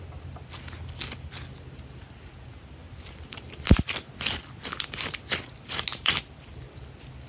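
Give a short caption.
Scattered clicks and short crinkly crackles from a plastic globe-shaped container of green glitter slime being handled and turned in the hands.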